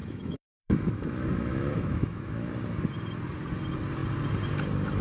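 Motorcycle engines running at low speed, their pitch rising and falling with small throttle changes. The sound cuts out completely for a moment about half a second in.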